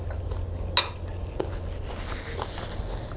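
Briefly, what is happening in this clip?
Close-up eating sounds.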